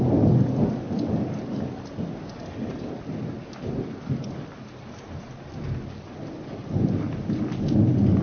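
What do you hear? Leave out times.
Steady rain with scattered sharp drop ticks.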